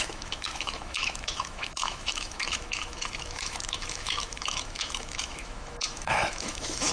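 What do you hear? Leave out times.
Close-miked chewing and lip-smacking of a person eating spicy pork trotters, a steady scatter of short wet clicks.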